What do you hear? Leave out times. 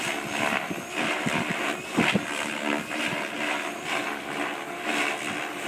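KDS Agile 7.2 radio-controlled helicopter flying overhead.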